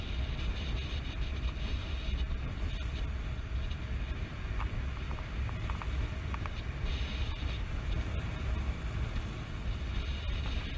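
Honda CB motorcycle riding at highway speed: the engine runs steadily under a constant rush of wind over the microphone, with a higher hiss that swells and fades several times.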